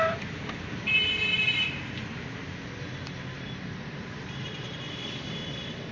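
Steady street-traffic rumble, with a vehicle horn tooting once, briefly and loudly, about half a second in, and a fainter high tone a few seconds later.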